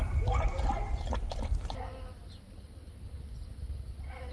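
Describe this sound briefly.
Honeybees buzzing at a stone wall.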